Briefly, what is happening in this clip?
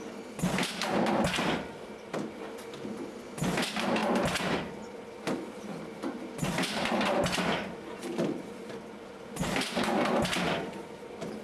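PLUG 1800 stretcher-bar frame assembling machine working through its cycles.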